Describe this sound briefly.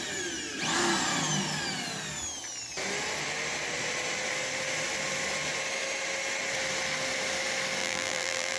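Electric drill boring into the rusty steel blade of an old masonry trowel to drill out a rivet, its pitch dropping and climbing under load.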